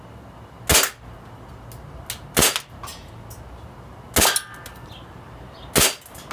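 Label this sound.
airsoft pistol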